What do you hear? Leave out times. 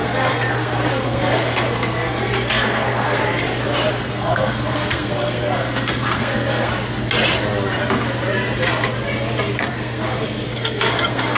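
Spoons and forks clinking and scraping on ceramic plates amid background restaurant chatter, over a steady low hum.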